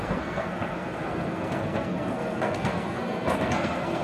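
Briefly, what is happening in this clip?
Heritage electric tram approaching and passing, its steel wheels clicking and clattering on the rails.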